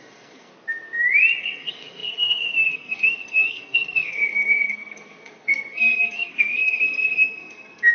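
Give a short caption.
A person whistling a slow tune, long held notes stepping and sliding up and down.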